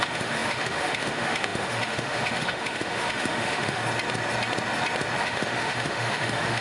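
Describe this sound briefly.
Kirk-Rudy KR219RSDF plow-fold paper-handling machine running steadily as it feeds and folds sheets.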